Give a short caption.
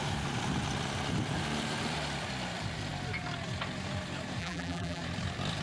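Small tractor engines running, two at different speeds.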